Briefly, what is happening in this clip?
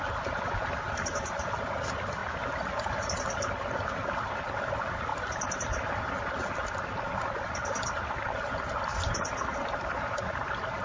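Steady outdoor chorus of small calling animals.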